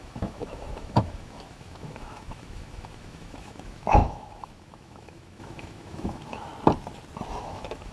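Gloved hands handling the throttle position sensor wiring connector and pulling out the safety pins used as probes: a few faint clicks and small knocks, the loudest about four seconds in. The engine is not running.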